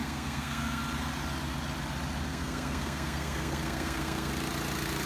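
Small gasoline engine on a wash water recovery cart running steadily at constant speed.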